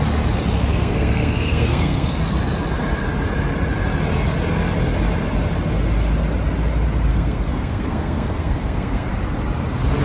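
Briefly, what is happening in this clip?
Busy city road traffic.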